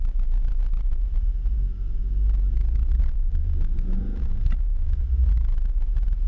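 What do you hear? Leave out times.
Automatic car wash dryer blowing air down over the car, a loud steady rumble of air buffeting the camera.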